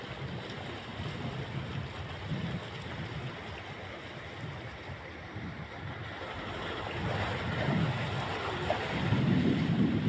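A car wading through floodwater on a road: the water churns and splashes against its body and wheels. Wind buffets the microphone with a low rumble, heavier in the last few seconds.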